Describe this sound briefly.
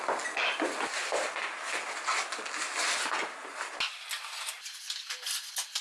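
Camping gear being packed by hand: rustling of nylon bags and stuff sacks, with clinks and clatter of metal camp cookware and knocks against a hard-shell suitcase.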